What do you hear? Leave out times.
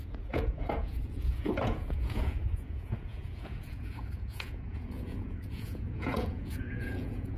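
Aluminium CVT transmission case halves and their bolts knocking and clinking as the case is lowered into place and bolted up by hand: scattered metal clicks and taps with a few short scrapes.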